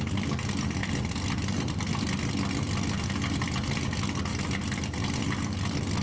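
Pickup truck engine idling steadily through an open Bassani side-exit exhaust with no muffler, no catalytic converters and no baffles, a loud, choppy exhaust note at an even pitch.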